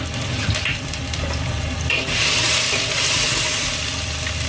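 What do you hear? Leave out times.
Ginger frying in oil in a wok, sizzling, while a spatula stirs and scrapes against the wok several times.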